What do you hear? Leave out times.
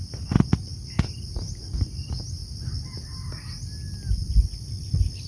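A steady, high-pitched chorus of insects, crickets among them, with scattered sharp clicks.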